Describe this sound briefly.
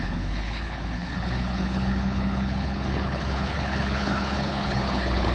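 Valtra T174e tractor's six-cylinder diesel engine running steadily under load as the front loader works a gravel pile.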